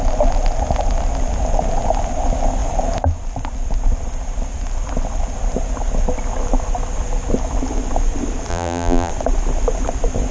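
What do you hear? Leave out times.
Muffled underwater sound through a submerged action camera's microphone.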